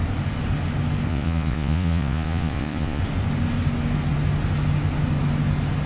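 Aquarium pumps and filtration humming steadily, heard by a camera submerged in the tank: a low hum with a couple of steady tones under a faint hiss.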